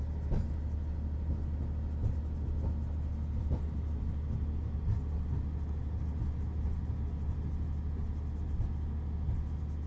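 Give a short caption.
Train running along the track, heard from the cab: a steady low drone and rumble from the locomotive and the wheels on the rails.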